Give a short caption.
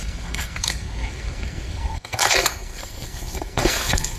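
Bare hands mixing minced chicken with spice powders on a plate: a few short, irregular squishing and rustling sounds.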